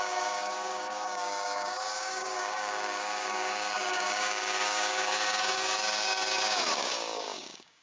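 Riding lawn mower engine running steadily, sped up four times so it sounds like a two-cycle weed eater. About six and a half seconds in its pitch falls and it stops as the engine is shut off, followed by a single sharp click.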